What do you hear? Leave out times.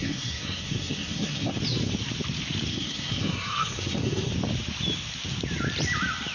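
Water sloshing and splashing in an open garden well.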